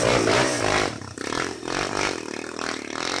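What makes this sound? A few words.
dirt bike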